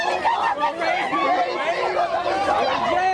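Several people's voices talking loudly over one another, a jumble of chatter with no single clear speaker.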